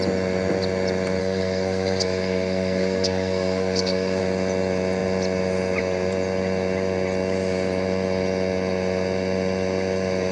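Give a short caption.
A steady hum of several held tones that does not change.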